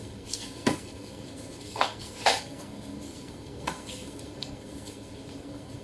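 Gloved hands tying the legs of a raw whole chicken with string on a metal tray: a few short knocks and squishes of handling, about four in all, the loudest near the middle, over a steady low hum.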